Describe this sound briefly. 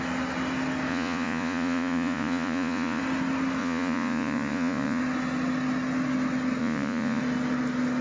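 New Holland TM140 tractor running at working revs, driving a Shelbourne reach-arm flail cutter whose spinning head is cutting verge grass.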